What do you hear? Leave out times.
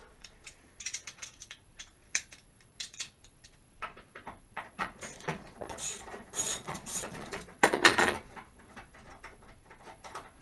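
Irregular clicks, clinks and knocks of hand tools and engine parts being handled in a car's engine bay, with a few sharper knocks among them.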